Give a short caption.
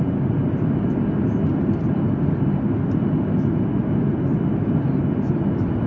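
Steady cabin noise of a Boeing 737 MAX 8 at cruise, heard from a window seat over the wing: an even, low rush of airflow and engine drone that holds level throughout.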